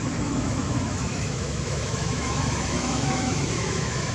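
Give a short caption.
Steady low background noise with no distinct events.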